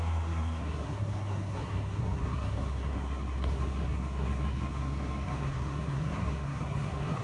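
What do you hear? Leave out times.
KiHa 2400 series diesel railcar under way, heard from inside the cabin: a steady low engine drone with a faint whine above it that slowly rises in pitch.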